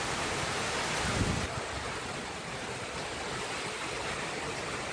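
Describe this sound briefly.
Heavy rain falling steadily, an even hiss.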